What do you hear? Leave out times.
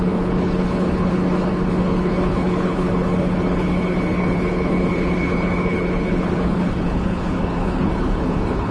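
City bus engine and drivetrain running at a steady speed, heard from inside the passenger cabin: a constant drone over a low rumble.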